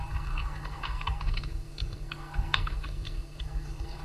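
Typing on a computer keyboard: a quick, irregular run of soft key clicks, with a faint steady hum beneath.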